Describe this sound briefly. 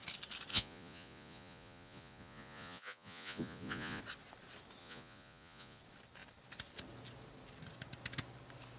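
Knife blade whittling a buckthorn wood handle: irregular short scraping and cutting strokes as shavings peel off the wood.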